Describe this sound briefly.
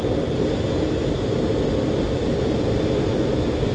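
Steady jet noise inside a jet's cockpit, engine and rushing air together, with a faint high whine.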